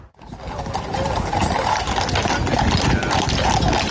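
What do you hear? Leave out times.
A steady low rushing noise fades out and cuts off.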